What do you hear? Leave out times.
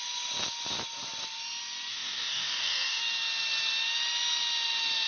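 Electric angle grinder running with a steady motor whine as its thin cutting disc grinds through a steel knife blade.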